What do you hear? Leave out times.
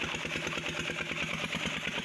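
Old 16 hp Petter diesel engine running steadily with a fast, even firing beat while it drives a tubewell water pump.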